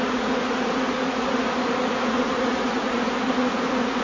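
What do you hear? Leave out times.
A swarm of honeybees buzzing: a steady, dense drone of many wingbeats that holds even throughout, with no break or change.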